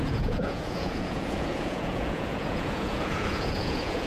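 Steady rushing outdoor noise of moving air or water, with a short low thump about half a second in.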